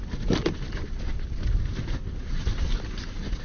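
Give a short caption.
Wind buffeting an action camera's microphone as a hardtail mountain bike descends a muddy, rocky trail, a steady rumble broken by several sharp knocks and rattles from the bike hitting rough ground.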